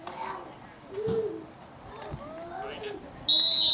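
Coach's whistle blown once near the end, a single steady high blast under a second long, blowing the play dead after a tackle at football practice. Voices call out across the field before it.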